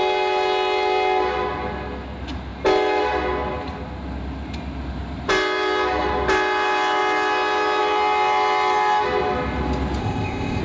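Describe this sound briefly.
Norfolk Southern diesel locomotive's multi-chime air horn blowing for a grade crossing as the train approaches.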